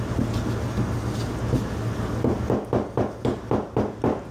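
About ten quick, evenly spaced knocks, roughly four a second, starting about halfway in, as garlic is broken up on the kitchen counter.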